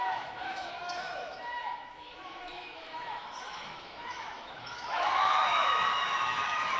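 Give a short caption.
Live gym sound of a basketball game: a ball dribbling on the hardwood court amid shouting voices from players and crowd.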